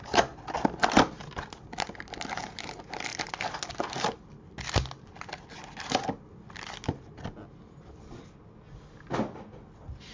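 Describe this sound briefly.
A cardboard mega box of trading cards being torn open by hand.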